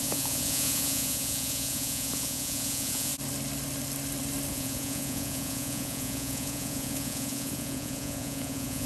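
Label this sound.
frying food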